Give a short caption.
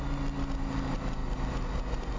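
A Lamborghini's engine running under way, heard from inside the cabin over a constant low road rumble.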